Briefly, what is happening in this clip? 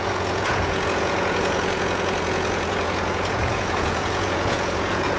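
Small farm tractor engine running steadily at low speed while pulling a loaded wagon, with a couple of short knocks.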